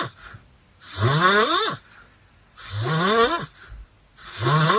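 A sleeping puppy snoring: breathy snores with a tone that rises in pitch on each breath, repeating roughly every two seconds.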